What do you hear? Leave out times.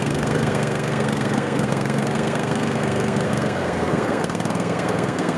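Snapper Ninja push mower's Honda engine pull-started with the choke on.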